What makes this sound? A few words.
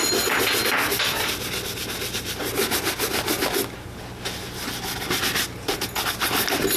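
leather rubbing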